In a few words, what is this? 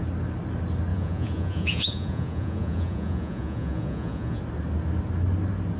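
goldfinch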